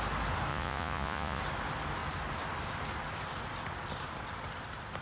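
Steady, high-pitched chirring of crickets or other insects, growing quieter toward the end as the sound fades out.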